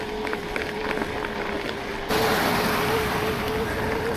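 Electric mountain bike's motor whining at a steady pitch while riding, under a rush of wind and tyre noise that gets suddenly louder about halfway through.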